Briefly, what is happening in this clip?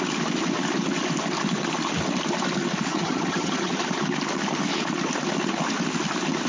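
Steady running water of a shallow stream.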